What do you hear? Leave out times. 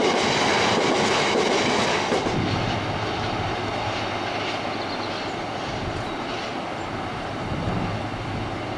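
Freight train of covered biomass hopper wagons running past, the wheels clicking over the rail joints.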